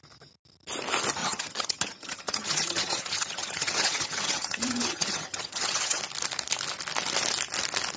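A clear plastic packet of bolts crinkling and rustling as hands handle it, a dense crackle that starts about half a second in after a few faint clicks and stops about a second before the end.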